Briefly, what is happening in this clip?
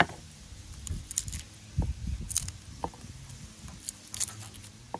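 A garlic bulb being broken apart by hand and its cloves worked with a knife on a wooden cutting board: dry papery skins crackling, with a string of sharp clicks and knocks as cloves snap off and the knife and cloves tap the wood.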